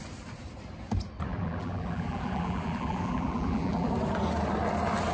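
A sharp thump about a second in, then the steady rumble of a passing road vehicle that grows louder toward the end.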